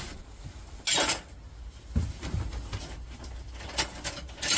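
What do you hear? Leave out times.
Scrap metal clinking and clattering as pieces are moved about, with scattered sharp knocks.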